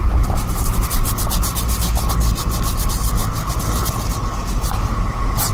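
A small puppy's front paws scratching fast in dry sand as it digs a hole. There are about eight strokes a second for some three seconds, then a few scattered scrapes.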